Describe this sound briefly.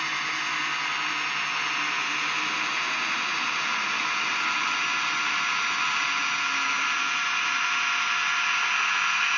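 Small suction fan and stepper motors of a homemade palm-sized desktop robot vacuum running: a steady whirring hiss with faint high whining tones.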